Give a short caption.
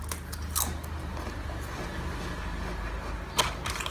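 A foil chips packet crinkling and rustling as a hand digs chips out of it: a run of sharp crackles and clicks.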